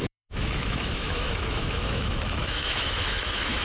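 Wind rushing over the microphone of a camera on a bike rolling along a wet gravel track, a steady rumble with no pauses apart from a brief total dropout about a third of a second in.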